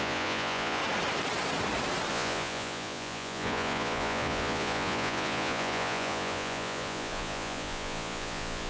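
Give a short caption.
Steady rush of a waterfall pouring into a pool.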